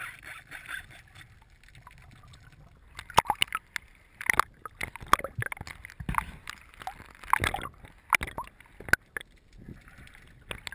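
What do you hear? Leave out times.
Underwater spearfishing sounds: irregular knocks, clicks and scrapes as the speargun and its shooting line are handled and hauled in, with bubbles gurgling in the water.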